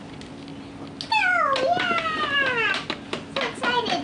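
A long, falling meow-like call about a second in, followed by a few short clicks near the end.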